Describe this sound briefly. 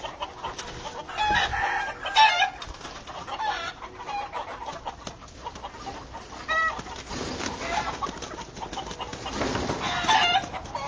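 Chickens clucking and calling, with now and then a crow. A few sharp knocks and thumps come through.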